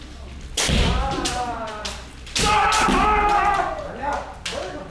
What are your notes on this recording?
검도관_with bamboo swords_Kendo Dojo